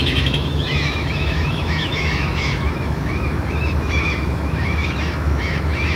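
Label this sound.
birds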